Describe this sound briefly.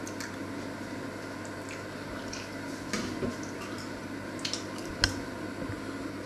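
Steady low room hum with scattered small clicks and knocks from handling things in a kitchen.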